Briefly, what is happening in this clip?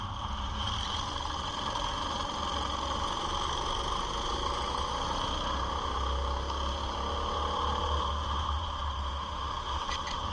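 Onboard sound of a racing go-kart's engine running hard through laps, its pitch rising and falling as the driver accelerates out of corners, over a steady low rumble.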